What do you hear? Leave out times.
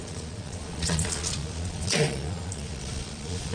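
Large kitchen knife slicing through raw meat on a wooden cutting board: repeated sawing, scraping strokes, with a few sharp knocks of the blade or hand against the board.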